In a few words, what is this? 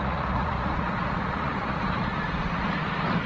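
tractor engine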